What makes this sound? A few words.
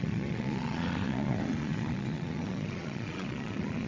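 vehicle engine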